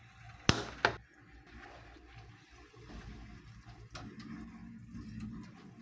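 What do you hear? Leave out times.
Spatula stirring and tossing fettuccine with spinach in a frying pan: soft, wet stirring and scraping sounds.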